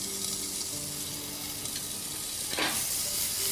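Mung beans in butter and lamb sizzling steadily in small stainless-steel saucepans, with a single metal clink of a spoon against a pan about two and a half seconds in as the food is stirred.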